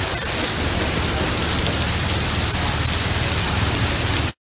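Hail mixed with heavy rain pelting wet pavement: a dense, steady hiss with scattered small ticks. It cuts off suddenly near the end.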